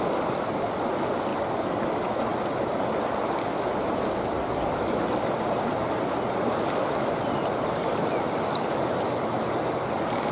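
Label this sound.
river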